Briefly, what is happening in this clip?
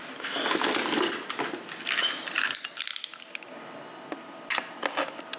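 Clear plastic blister packaging crinkling and clicking as small metal sharpener parts are pried out of it, with light metallic clinks. The clicks come irregularly, in clusters, throughout.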